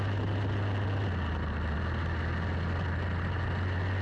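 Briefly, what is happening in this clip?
Quarter midget race car's single-cylinder Briggs & Stratton Animal engine running at race pace.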